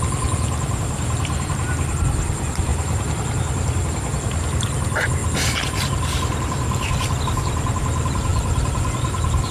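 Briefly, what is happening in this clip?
Shallow creek water splashing and trickling as hands work a mesh bag in it.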